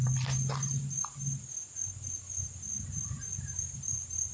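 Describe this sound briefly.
Insects chirping in a fast, even, high-pitched pulsing trill.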